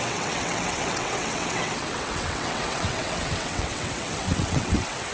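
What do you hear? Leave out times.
Heavy rain falling steadily on a wet street.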